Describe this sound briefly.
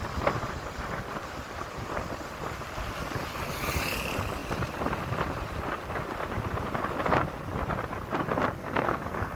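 Wind buffeting the microphone of a camera riding along a road, over steady rolling road noise, with scattered knocks and rattles from bumps in the ride.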